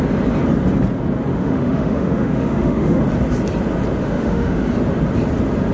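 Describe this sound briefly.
Car cabin noise while driving: a steady low rumble of tyres and engine.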